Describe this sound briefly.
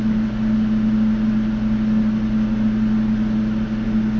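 Steady low machine hum: a few fixed tones, one of them strongest, with no change in pitch or level.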